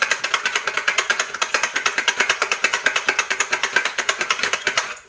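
Stick blender mixing cold-process soap batter of oils and lye solution in a plastic jug, bringing it to trace. It makes a fast, even rattling clatter that stops just before the end.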